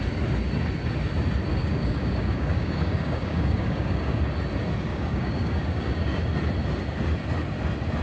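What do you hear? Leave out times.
Freight train cars rolling steadily past on the track, a continuous rumble and clatter of steel wheels on rail.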